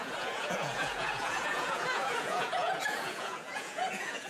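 Studio audience laughing, dying down near the end.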